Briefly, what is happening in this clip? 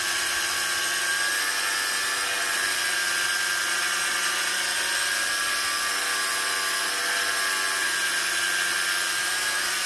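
Cordless angle grinder with an abrasive cut-off disc cutting into 4–5 mm steel plate, running steadily under heavy load. The battery pack keeps up and the grinder does not cut out.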